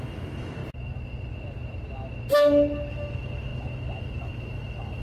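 Class 40 diesel locomotive D213 sounds its horn once, a short two-tone blast about halfway through. Under it runs a steady low engine hum and a steady high whistle.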